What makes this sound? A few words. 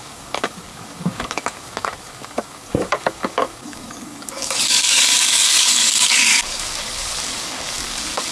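frying food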